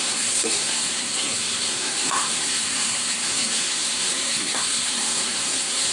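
Water with ginger and cinnamon at a rolling boil in an aluminium pot on a gas stove: a steady bubbling hiss. A sharp tap right at the start, then a few faint ticks.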